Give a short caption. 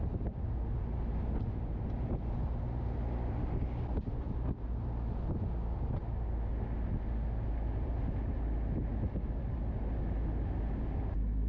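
Toyota Hilux driving on the open road: a steady engine drone under road and wind rush.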